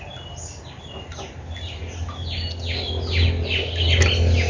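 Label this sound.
birds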